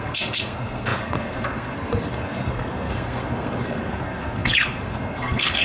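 Budgerigars calling: a quick pair of sharp, high chirps about half a second in, then a harsher falling squawk and a short burst of chirps near the end.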